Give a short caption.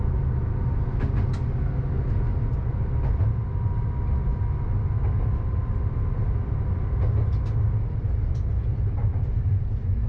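Diesel railcar running steadily along a single-track local line, heard from inside the car: a steady low engine drone with occasional clicks of the wheels over rail joints.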